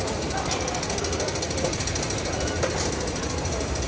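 Escalator machinery running, a steady low mechanical rumble with a light rattle.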